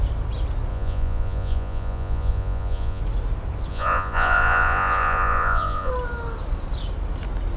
Srem, Andrew's house, backyard - backyard in the morning
Gmina Śrem, Poland, 12 August 2012